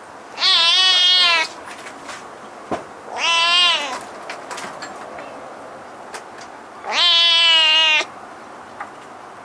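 Tabby kitten meowing three times in a husky voice. The first and last meows last about a second each; the middle one is shorter.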